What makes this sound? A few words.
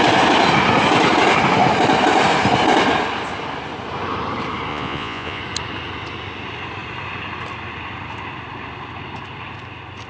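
train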